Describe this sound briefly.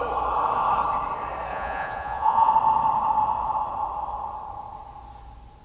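End of the video's background soundtrack.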